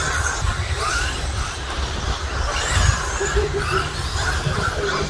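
Several 1/10-scale electric RC stadium trucks with 13.5-turn brushless motors racing on a dirt track, their motor whines rising and falling as they accelerate and brake, over a steady low rumble.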